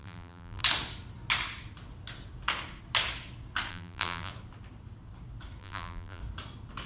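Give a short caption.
A string of about ten sharp slaps at an irregular pace, some coming in quick pairs, as two training partners' hands and forearms strike and parry each other in a knife-flow drill.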